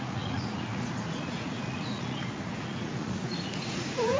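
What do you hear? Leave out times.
Backyard ambience.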